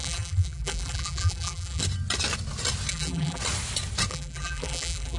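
Serrated metal-detecting shovel chopping and scraping into leaf litter and soil, a quick run of irregular strikes and scrapes, digging out a target the metal detector has just signalled.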